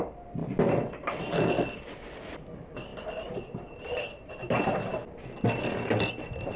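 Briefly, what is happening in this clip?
Cut-glass tea glasses clinking against each other and a metal tray as they are wiped and set out: a string of sharp clinks, each with a brief high ring.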